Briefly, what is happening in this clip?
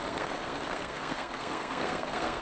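Fat-bike tyres rolling over packed snow, with wind rumbling on the microphone.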